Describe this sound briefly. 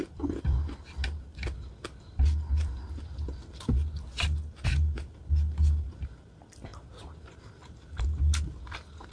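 Close-miked chewing and wet mouth sounds of a person eating rice and rohu fish curry by hand, broken by sharp clicks at irregular intervals.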